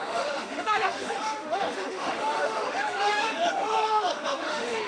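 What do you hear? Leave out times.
A packed crowd of people talking and calling out over one another, many voices at once with no single speaker standing out.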